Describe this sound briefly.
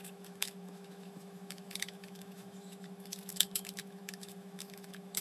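Small plastic clicks and scrapes as an AA battery is pressed into the battery compartment on the back of an IKEA Dekad alarm clock and the cover is handled; a few separate clicks.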